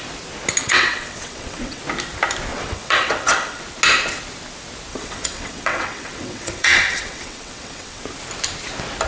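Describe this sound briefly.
Irregular light metallic clicks and clinks of an Allen key working socket cap screws into a steel cover plate.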